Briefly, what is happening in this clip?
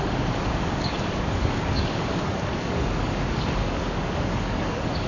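Steady outdoor background of wind and passing road noise.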